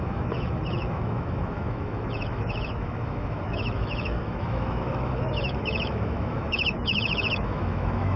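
High, quick chirps in pairs, a pair every second or so, each chirp a rapid trill, over steady outdoor street and crowd noise.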